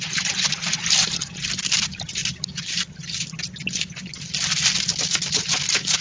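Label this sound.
knife chopping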